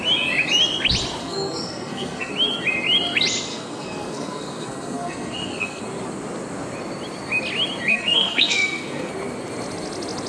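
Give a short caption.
Small birds chirping, many short quick notes and rising sweeps in repeated clusters, over a steady hum of outdoor background noise.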